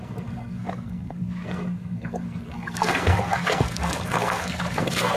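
Shallow lake water splashing and sloshing, quiet at first and then growing louder about two and a half seconds in, with several low thumps.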